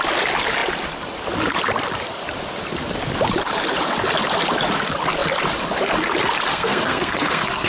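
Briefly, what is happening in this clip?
Legs in waders sloshing through shallow stream water, each wading step a splashy swish.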